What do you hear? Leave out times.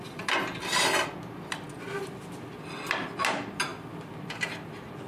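An aluminium crosscut fence and angle gauge on a sliding table being moved and adjusted by hand.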